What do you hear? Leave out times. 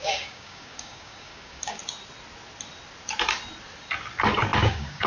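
Computer keyboard keys clicking in scattered short bursts during text editing, with pauses between.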